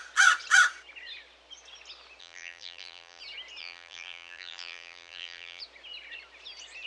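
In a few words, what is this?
crow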